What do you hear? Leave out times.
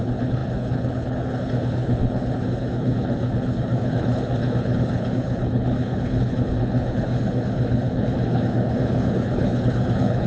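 Claas Lexion 670 TT combine harvester running steadily as it cuts barley: a steady engine hum under a dense mechanical rush, growing a little louder as it draws near.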